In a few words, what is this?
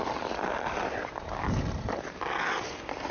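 ice skates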